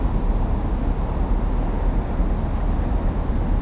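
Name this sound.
traffic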